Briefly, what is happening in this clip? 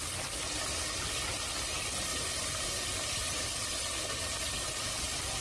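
Floured chuck steak pieces deep-frying in a pot of hot oil: a steady sizzle with a few brief crackles as more pieces are dropped in.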